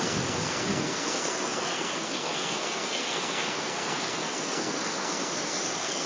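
Mountain waterfall pouring over rocks into a beck: a steady, even rush of falling water.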